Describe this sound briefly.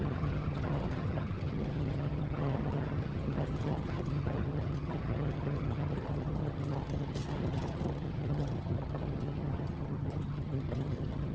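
Steady rumbling noise of wheels rolling over a dirt forest track behind a running four-husky team, mixed with wind buffeting the microphone.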